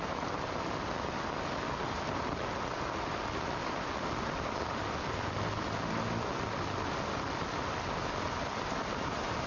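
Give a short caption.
Torrential rain pouring onto a wet street, a steady dense hiss.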